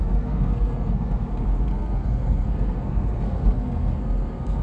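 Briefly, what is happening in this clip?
Steady engine and road noise heard from inside a moving car: an unbroken low rumble.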